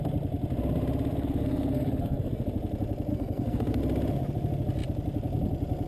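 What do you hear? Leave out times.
Kawasaki KLR650's single-cylinder four-stroke engine running on a dirt trail, heard from a camera mounted on the bike, its revs rising and falling.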